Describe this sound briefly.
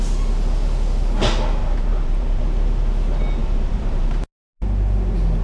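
Alexander Dennis Enviro500 MMC double-decker bus running, heard from the upper deck as a steady low rumble.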